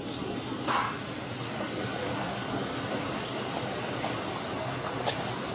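Steady loud rushing hiss of airport ground noise on a jet bridge beside a parked airliner, with one sharp click about half a second in and a fainter one later.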